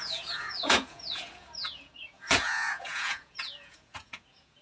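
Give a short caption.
Chickens clucking in short, falling calls.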